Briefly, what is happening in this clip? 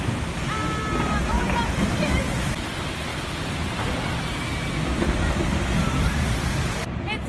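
Steady rush of water along a water-ride flume channel, mixed with wind buffeting the phone's microphone as the boat moves. It starts and stops abruptly.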